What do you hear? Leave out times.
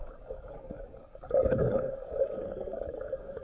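Muffled underwater sound picked up by a camera in a waterproof housing: water moving and gurgling against it, with a steady low drone underneath and several sharp knocks or clicks.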